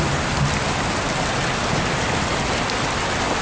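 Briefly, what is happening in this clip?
Steady rain falling, an even hiss with scattered faint drop ticks and a few soft low rumbles.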